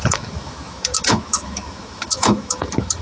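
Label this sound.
door lock actuator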